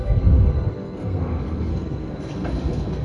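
Electric rack-railway railcar on the Rigi line pulling into the station, running with a low rumble and a brief whine from its drive about a second in.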